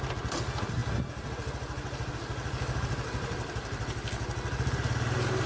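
Small motorcycle engine running at a steady low speed as it rides along, growing louder near the end, with a couple of short knocks in the first second or so.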